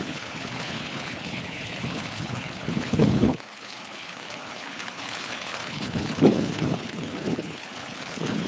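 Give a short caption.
Steady hiss of rain and wind on the microphone, with irregular low buffeting thumps scattered through.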